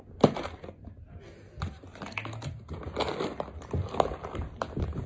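A cat rummaging in a Dreamies treat tub, with rustling and rattling broken by irregular clicks and knocks. Sharper knocks come about half a second in and again near the end.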